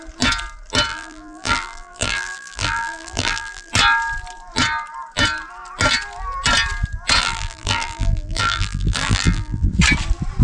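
Metal being struck in a steady rhythm, about one clang every half second or so, each blow followed by a short ringing tone.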